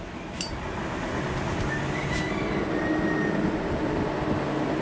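Steady rumble of a heavy vehicle on the road, slowly growing louder. About half a second in there is a single sharp click of a cigarette lighter.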